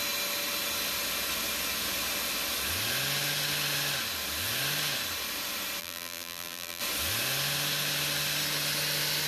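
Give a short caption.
A vacuum cleaner motor spins up and runs with a steady whine, driving a Lego single-piston vacuum engine with a 3D-printed roots-style supercharger on a cold start.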